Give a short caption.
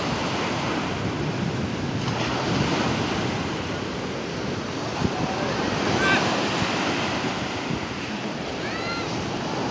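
Sea surf.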